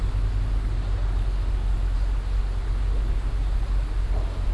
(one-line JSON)
{"title": "road to dasbourg, haaptstrooss, traffic", "date": "2011-09-17 19:17:00", "description": "on the road to Dasbourg at a parking lot. The sound of the river Our and traffic echoing in the valley. Passing by on the street some cars and two motorbikes.\nStraße nach Dasburg, Haaptstrooss, Verkehr\nAuf der Straße nach Dasburg auf einem Parkplatz. Das Geräusch vom Fluss Our und von Verkehr, der im Tal widerhallt. Auf der Straße fahren einige Autos und zwei Motorräder vorbei.\nroute en direction de Dasbourg, trafic\nSur une aire de stationnement de la route en direction de Dasbourg. Le son de la rivière Our et le trafic routier qui se répercute dans la vallée. Dans le fond, on entend des voitures et deux motos sur la route.", "latitude": "50.05", "longitude": "6.13", "altitude": "299", "timezone": "Europe/Luxembourg"}